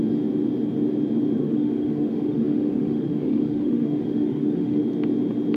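Steady low hum with a hiss and a faint high whine, with two faint clicks near the end.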